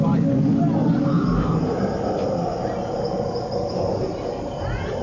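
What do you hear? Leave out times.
Continuous high, rapidly pulsing insect-like chirping, as of crickets or cicadas.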